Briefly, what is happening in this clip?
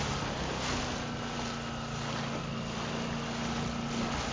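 Small outboard motor on a dinghy running on the water.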